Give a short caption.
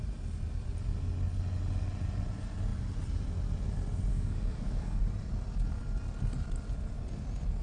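Steady low rumble of a moving car heard from inside the cabin: engine and road noise with no sudden events.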